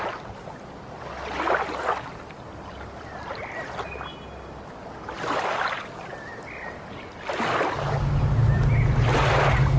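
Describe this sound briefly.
Outdoor ambience: a steady low rumble with a few short bird chirps.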